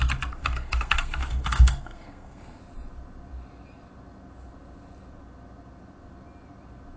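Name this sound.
keyboard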